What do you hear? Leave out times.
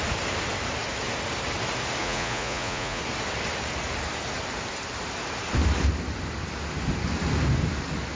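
Steady heavy rain with deep rolls of thunder.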